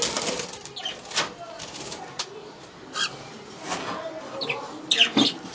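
Cockatiels fluttering and clattering against a wire-mesh cage as a hand reaches in, with a few short chirps from caged birds about two and a half seconds in and again near the end.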